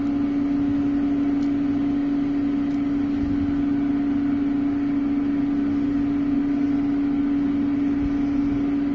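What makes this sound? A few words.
hand dryer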